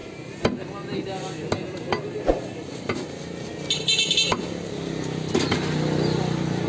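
Cleaver chopping beef on a wooden stump block: sharp, irregular chops roughly one a second. A plastic bag crinkles briefly about halfway through, over background voices.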